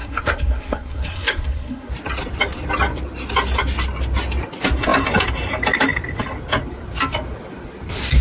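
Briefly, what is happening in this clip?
Small metallic clicks and ticks from hand tools working a screw clamp with a steel punch against a pressed-steel toy truck body.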